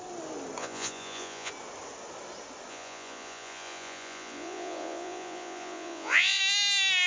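Orange tabby cats caterwauling in a territorial standoff before a fight: long, low, wavering yowls. About two thirds of the way through, one yowl breaks into a loud, higher wail that rises and falls before sinking back to a low growling yowl.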